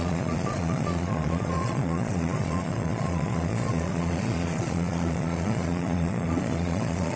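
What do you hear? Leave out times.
Boat engine running steadily with a low, fast-pulsing rumble, under a constant hiss of wind and water rushing past.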